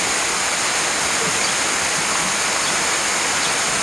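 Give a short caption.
Steady outdoor ambience of a wooded river valley: an even hiss with a constant high-pitched drone over it, unchanging throughout; no train is audible.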